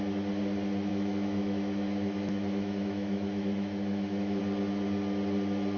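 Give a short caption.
A steady mechanical hum made of several even tones, with no rhythm or pitch change.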